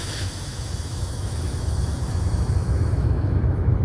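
A long, slow exhalation blown out through pursed lips, a breathy hiss that fades about three seconds in, demonstrating a relaxation breath. Wind rumbles on the microphone underneath.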